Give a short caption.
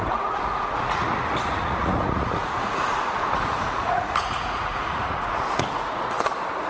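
Ice hockey play heard from a skater on the ice: a steady scrape and rush of skate blades on ice and moving air, with several sharp clacks of sticks and puck.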